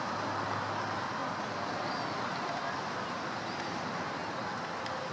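Steady outdoor background noise, an even wash of sound, with a few faint high chirps.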